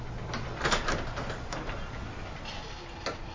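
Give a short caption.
Sectional garage door closing under a LiftMaster 8500W opener.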